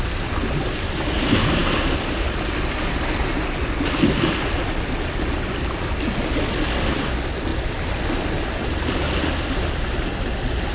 late aftrenoon sea, Novigrad - while reading, silently
15 July 2014, 20:00